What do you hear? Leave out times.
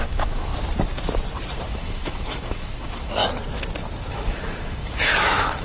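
A rock climber's heavy breathing.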